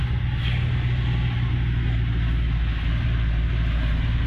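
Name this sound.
car engine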